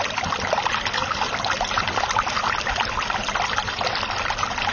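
Running water, a steady trickling and splashing like a small stream.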